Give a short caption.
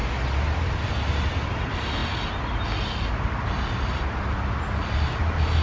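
Steady hiss of rain over a low rumble of distant road traffic, with a few faint, very short high chirps from birds.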